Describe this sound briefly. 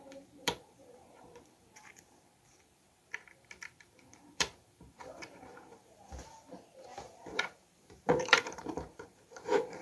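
Plastic Lego bricks being handled and pressed together by hand.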